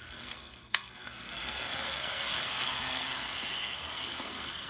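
Model train locomotive running in reverse along the track, a steady whirring of motor and wheels that builds up after a single sharp click about half a second in.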